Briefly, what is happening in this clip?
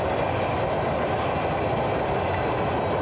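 Covered hopper cars of a freight grain train rolling past, steel wheels running on the rails in a loud, steady rumble.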